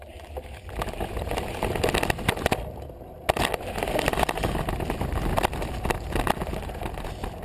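Bicycle riding over a dirt jump track: wind rushing on the microphone and tyres on loose dirt, with rattling knocks and clicks from the bike. After a brief quieter moment, a hard knock just before three and a half seconds in as the bike lands.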